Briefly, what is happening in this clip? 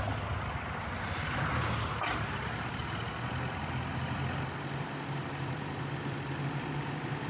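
Yale turbo-diesel forklift's engine running steadily as the forklift is driven about.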